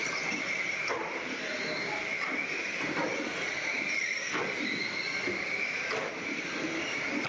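A pack of small electric radio-controlled ministox cars racing on a carpet track. Their motors give a steady high whine, with higher whines rising and falling as cars pass, and occasional sharp knocks as cars make contact.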